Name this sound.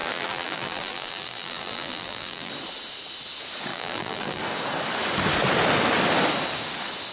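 ocean waves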